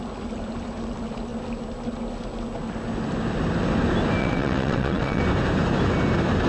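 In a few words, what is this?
river rapids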